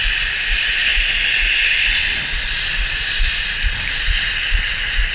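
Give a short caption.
Skis hissing and scraping over packed snow during a downhill run, swelling and fading with each turn, with wind rumbling on the camera microphone.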